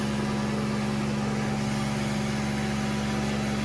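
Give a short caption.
Sandblasting cabinet running: a steady motor hum with the even hiss of the air-and-grit blast inside the cabinet.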